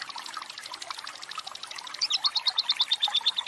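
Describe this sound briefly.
Lovebird's long, rapid chattering trill (ngekek panjang): a fast, unbroken string of high chirps in long bouts.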